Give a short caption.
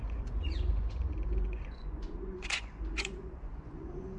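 Feral pigeons cooing: a steady run of low, repeated coos.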